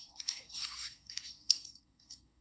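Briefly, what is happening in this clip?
Paper handling on a planner page: a quick run of short scratching and rustling strokes, with a few sharp clicks.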